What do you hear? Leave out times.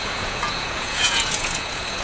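Steady hiss of a portable butane gas stove burner under an aluminium pan, with insects chirping steadily behind it. A few light knocks come from handling the pan and the oil bottle.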